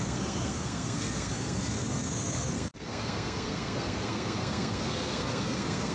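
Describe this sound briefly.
Manila LRT-1 light-rail train running along the station platform: a steady rumble and hiss of wheels on rail and traction motors.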